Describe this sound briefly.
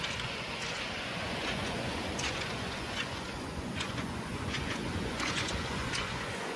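Pacific surf washing up and draining back over a pebble beach: a steady rushing hiss with scattered sharp clicks.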